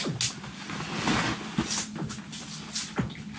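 A fish flopping on the bare ice, giving several short sharp slaps a second or so apart, mixed with rustling as it is grabbed.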